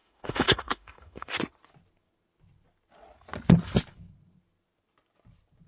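Small cardboard retail box being opened by hand: a few short scrapes and taps of the paperboard lid and packaging, the loudest about three and a half seconds in.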